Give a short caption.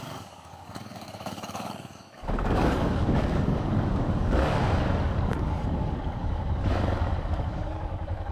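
A motorcycle engine.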